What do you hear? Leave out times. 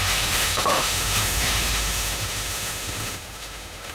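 Food sizzling as it fries in hot oil in a pan while being stirred, with a few knocks of the spoon against the pan.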